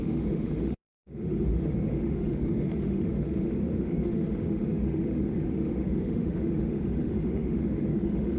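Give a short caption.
Steady low rumble of a jet airliner heard from inside the cabin as it taxis with its engines at idle.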